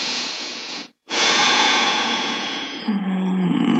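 Baby monitor speaker hissing with static while it relays a small child's sounds. The hiss cuts off abruptly for a moment about a second in, then returns, and a child's voice comes through near the end.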